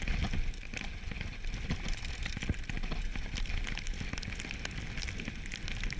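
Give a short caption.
Mountain bike riding fast down a snowy trail: steady tyre noise and rattling over the rough, frozen surface.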